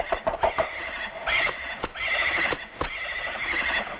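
A horse whinnying in several short bursts, with a quick run of sharp clicks about half a second in.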